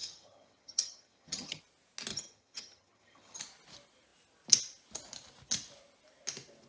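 Poker chips clicking against each other as they are stacked and set down on a craps layout: about a dozen sharp clacks at irregular intervals, the loudest about four and a half seconds in.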